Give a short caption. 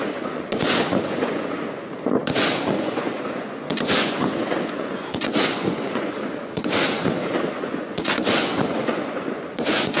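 Hallmark Fireworks 'Game On' firework firing shot after shot. Each shot is a cluster of sharp cracks and bangs.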